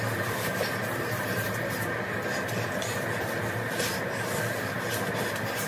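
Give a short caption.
Soft rustling and brushing of a plush costume being handled and pulled on, with many small scratchy handling noises over a faint steady hum.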